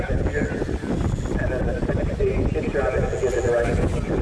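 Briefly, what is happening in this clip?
Indistinct voices talking in the background, too unclear to make out, over a steady low noise.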